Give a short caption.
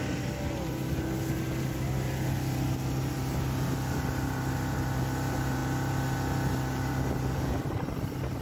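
Boat's outboard motor running steadily at cruising speed, a constant low hum over the rush of water and wind on the microphone.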